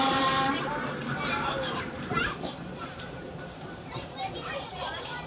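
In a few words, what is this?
trolley whistle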